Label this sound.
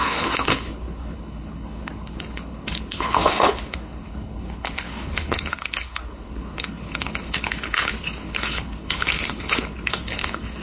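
plastic wrapper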